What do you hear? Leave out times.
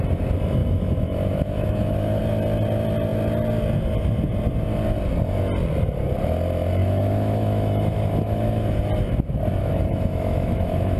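2019 Honda CRF450L's single-cylinder four-stroke engine running as the bike rides over sand dunes, its pitch rising and falling with the throttle.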